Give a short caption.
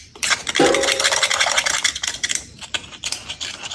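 A small pocket screwdriver scraping and clicking inside a crankshaft's pilot-bushing bore, digging out the bread that was packed in to hydraulic the old bushing out. A rapid run of scratches and small metal ticks.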